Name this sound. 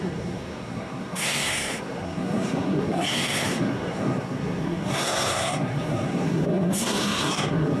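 breathing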